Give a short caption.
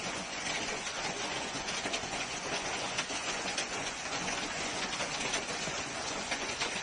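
Hail storm with heavy rain: a loud, steady rush of countless small hailstone impacts pattering on pavement, lawn and a covered car.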